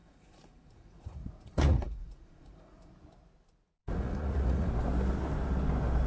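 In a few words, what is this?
4WD engine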